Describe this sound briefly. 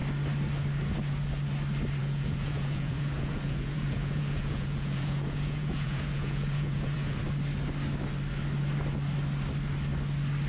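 A boat's engine running with a steady low hum, with wind buffeting the microphone and water rushing past.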